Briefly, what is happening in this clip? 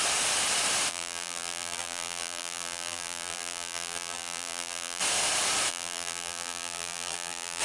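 Waterfall pouring over a rock ledge into a plunge pool: a steady, even hiss of falling water.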